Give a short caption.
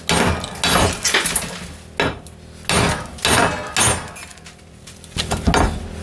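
Hammer blows on a rusty metal boat knee resting on a vice, knocking off flakes of rust and scale.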